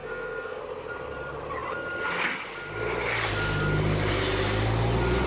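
Vehicle backup alarm beeping, a little more than one beep a second, over a dump truck's engine, which runs louder from about two and a half seconds in while the raised bed dumps its load of dirt. A short hiss about two seconds in.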